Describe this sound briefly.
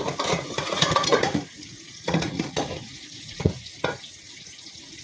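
Cooking oil sizzling steadily in a wok as fish fry.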